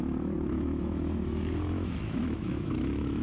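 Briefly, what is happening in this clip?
Off-road racing motorcycle's engine running hard, its pitch rising and falling constantly with the throttle.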